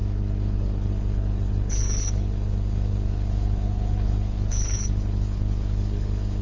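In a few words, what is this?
hum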